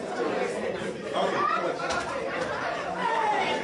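Crowd chatter: many people talking at once in a crowded indoor hall, with no single voice standing out.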